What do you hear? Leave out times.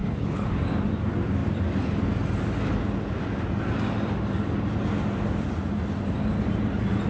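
Double-stack container freight cars rolling past close by, their steel wheels running steadily over the rails with a continuous rumble.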